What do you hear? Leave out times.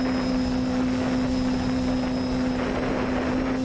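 TBS Discovery Pro quadcopter's electric motors and propellers humming steadily in flight, the pitch wavering slightly.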